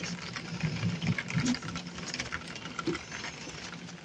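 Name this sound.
rain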